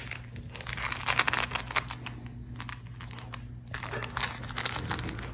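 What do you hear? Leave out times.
Basset hound puppy chewing and tugging a plush toy, the fabric rustling and crinkling in irregular bursts with small clicks of teeth and paws.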